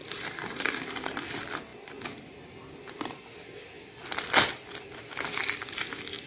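Adhesive sheet being peeled and torn off a sticky lint roller: the paper crinkles and crackles in bursts, loudest about halfway through.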